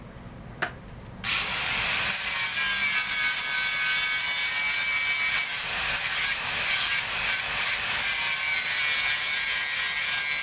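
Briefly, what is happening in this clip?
Angle grinder working a steel plate.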